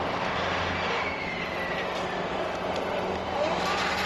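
A Takeuchi track loader's diesel engine and its FAE forestry mulcher head running steadily under load, with scattered cracks of wood debris being ground.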